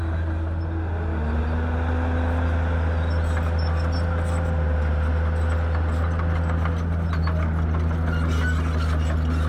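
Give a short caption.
Heavy diesel earthmoving machinery running steadily, its engine note rising and falling several times as it works, with scattered metallic clanks and rattles.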